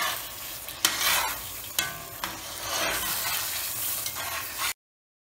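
A spoon stirring thick blackberry jam in a metal pot as it cooks back toward the boil, with a faint sizzle and two light clicks of the spoon against the pot. The sound cuts off abruptly near the end.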